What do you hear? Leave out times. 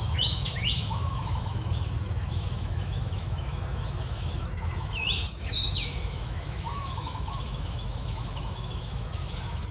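Outdoor ambience of scattered short, high bird chirps over a steady high insect drone, with a few calls standing out louder.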